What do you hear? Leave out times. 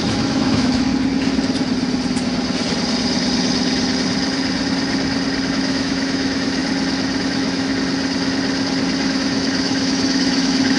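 Steady hum of a Moscow suburban electric train, one even low tone with a faint hiss above it.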